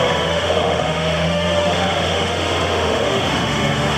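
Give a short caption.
2015 Bobcat S650 skid steer loader's diesel engine running steadily as the loader works its bucket and drives.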